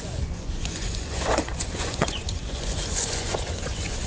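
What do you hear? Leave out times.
Handling noise as fishing gear is packed up: rustling of plastic bags and zipping, over a steady low rumble on the microphone.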